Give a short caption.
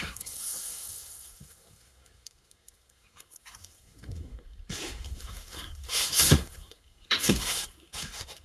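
Handling noises as a metal tractor quick hitch is pulled out of its cardboard box: cardboard scraping and rustling, plastic wrap crinkling, and several sharp knocks.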